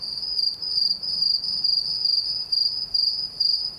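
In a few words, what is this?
cricket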